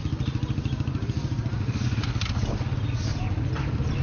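Small motor vehicle engine running steadily close by with a fast, even low pulse, with a few sharp clicks about halfway through.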